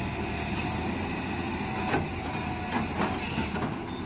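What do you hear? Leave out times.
Heavy diesel engine of a Hyundai 215 excavator running steadily.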